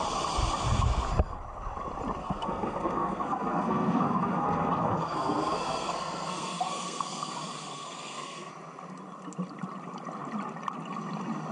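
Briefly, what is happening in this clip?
Scuba regulator breathing underwater.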